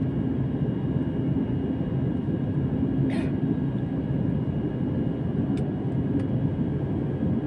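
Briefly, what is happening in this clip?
Steady cabin noise of a jet airliner in flight: an even low rumble of engines and airflow.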